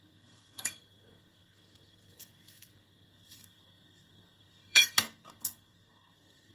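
A metal knife clinking and knocking against a ceramic plate: a few light clicks, then a quick cluster of four sharper clinks near the end.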